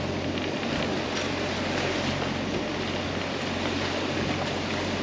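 Wind buffeting the microphone over water rushing past the stern of a sailing catamaran under way in rough seas, with a steady low hum underneath.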